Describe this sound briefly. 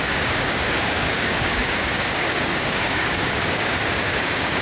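Steady rush of water pouring through a dam's floodgates, an even noise that never breaks.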